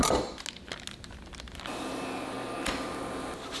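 Parchment paper crinkling and rustling as a freshly pressed corn tortilla is handled and peeled from a tortilla press, loudest just after the start. Later come a soft steady hiss and one sharp click.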